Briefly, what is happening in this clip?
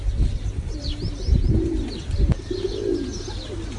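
Domestic pigeons cooing over and over, many short low coos from several birds overlapping.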